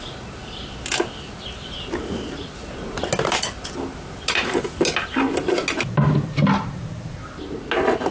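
Light clicks and scrapes of a screwdriver working a screw into the plastic base of a soup maker, coming in short scattered clusters, busiest in the middle.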